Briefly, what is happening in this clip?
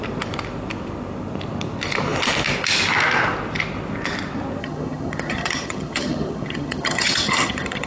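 Plastic magnetic building tiles being handled and snapped together: scattered faint clicks and taps.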